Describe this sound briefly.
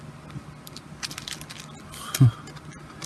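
Light rustling and crinkling of paper and plastic packaging being handled, with scattered soft taps.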